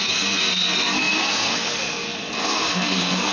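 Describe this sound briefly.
Angle grinder with a cut-off wheel cutting a steel bracket off a rear axle housing: a steady high whine over the hiss of the wheel biting the metal.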